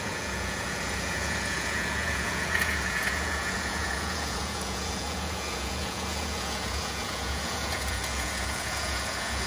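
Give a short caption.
A vehicle engine running steadily at a low, even hum.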